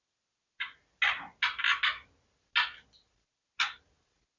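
Short, sharp clicks and clinks of hand tools and parts being handled in a car's engine bay during spark plug work: about six in irregular succession, three of them close together about two seconds in.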